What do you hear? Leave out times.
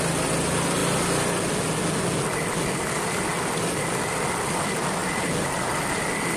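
Homemade grass chopper running steadily at speed, its drum and new blades, cut from used brush-cutter blades, chopping leucaena branches as they are fed in.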